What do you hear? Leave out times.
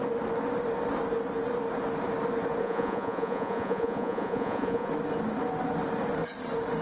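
British Rail Class 92 electric locomotive passing close at low speed.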